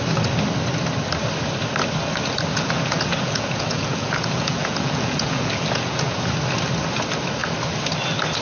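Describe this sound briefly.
Steady thunderstorm rain, a continuous wash of noise with scattered sharp drip ticks.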